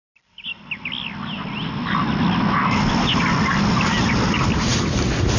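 Flock of wild waterbirds calling, with many short rising and falling calls, over a low outdoor rumble and hiss that grows louder. The sound starts after a brief silence.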